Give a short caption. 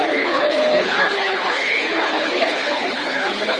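Babble of many people talking at once, a steady murmur of overlapping voices with no single voice standing out.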